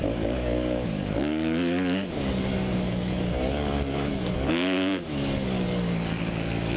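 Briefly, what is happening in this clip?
A Honda 250cc motocross bike's engine, heard from the rider's helmet camera while riding the track, its revs climbing and dropping over and over as the rider accelerates, shifts and rolls off.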